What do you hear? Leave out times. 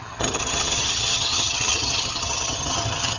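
Wood lathe spinning a log with a steady low hum while a hand-held turning chisel cuts into it, a continuous rasping hiss of wood being shaved away.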